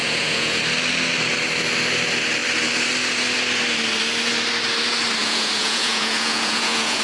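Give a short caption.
Turbocharged diesel engine of a Case IH pulling tractor running flat out under load as it drags the sled, with a steady high whine over the engine note.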